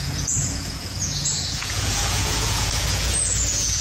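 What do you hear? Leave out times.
A crash out in the woods, heard at a distance, with faint bird chirps.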